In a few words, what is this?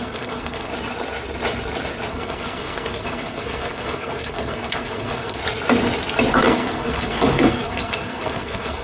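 simmering sauce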